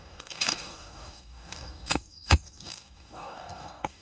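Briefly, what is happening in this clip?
Hand tool knocking and scraping into stony ground, breaking up rock and soil: about nine sharp, irregular knocks with short scrapes between them.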